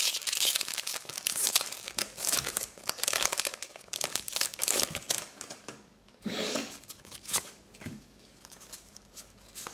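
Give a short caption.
A foil Pokémon Dragons Exalted booster pack being torn open and crinkled in the hands.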